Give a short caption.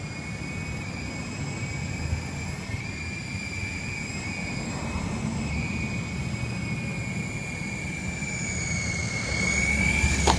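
Syma S033G radio-controlled toy helicopter's electric motors and rotors whining as it spins up, flies and comes down.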